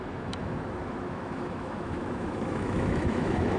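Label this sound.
diesel locomotive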